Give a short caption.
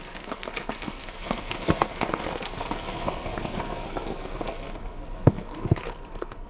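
Car tyres rolling over and crushing small objects in a run of separate clips: crackling and crunching of plastic and packaging, broken by sharp cracks and pops.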